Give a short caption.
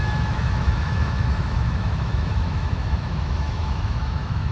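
An Airbus A320neo's twin CFM LEAP-1A26 turbofans run steadily at idle, with a low rumble under several steady whine tones.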